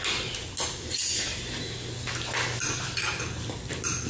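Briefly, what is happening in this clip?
Metal fork clinking and scraping on a ceramic dinner plate: about ten sharp, irregular clicks.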